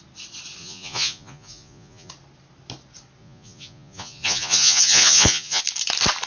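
Foil wrapper of a Magic: The Gathering Rivals of Ixalan booster pack crinkling and tearing open by hand, starting about four seconds in with a couple of sharp snaps. Before that, only a few faint taps.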